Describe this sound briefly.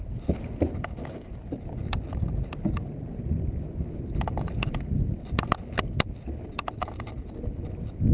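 Mountain bike riding down a rocky trail.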